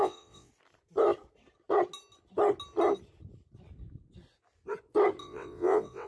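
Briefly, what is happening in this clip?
Tibetan mastiff barking.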